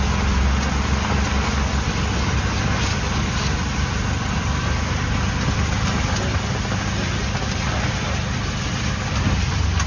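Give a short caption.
Auto-rickshaw riding through heavy rain: the engine runs steadily with a low rumble under a continuous hiss of rain and wet road noise.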